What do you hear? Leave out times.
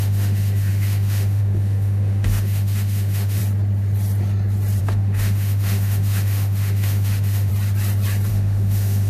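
Hands rolling and pressing a rope of tahini-filled yeast dough on a countertop, with faint soft rubbing strokes, over a steady low hum.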